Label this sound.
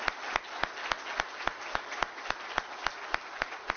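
crowd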